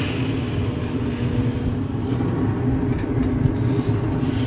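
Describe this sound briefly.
Thick seasoned pork belly slices sizzling on hot grill grates. The sizzle swells louder several times as the slices are moved with tongs, over a steady low hum.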